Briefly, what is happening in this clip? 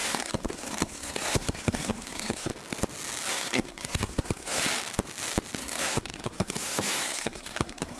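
Aerial fireworks display.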